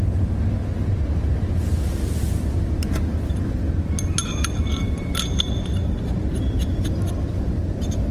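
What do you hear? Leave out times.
Metal air-rifle parts clinking and scraping as they are handled and taken apart by hand.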